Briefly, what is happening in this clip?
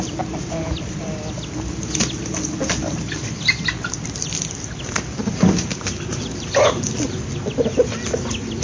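Chickens clucking and calling now and then.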